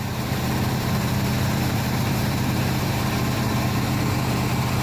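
Engine idling steadily, an even low hum with no change in speed.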